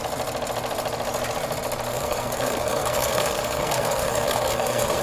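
Electric line-spooling machine running, spinning a reel spool as it winds braided line onto it over monofilament backing; a steady motor whir that builds slightly.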